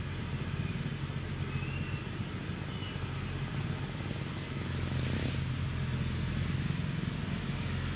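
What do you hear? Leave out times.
Diesel engine of a heavily loaded Thaco Foland truck running steadily as it crawls along a dirt forest track.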